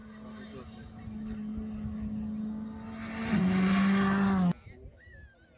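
Rally car's engine running hard on a gravel stage, growing louder as it comes closer; its note drops in pitch and is loudest for about a second past the middle, then cuts off suddenly.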